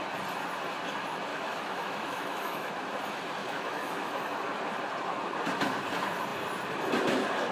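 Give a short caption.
Steady rolling rumble and hiss of a passenger train heard from inside its rear end.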